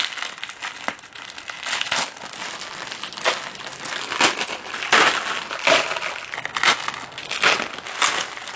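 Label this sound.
plastic wrapper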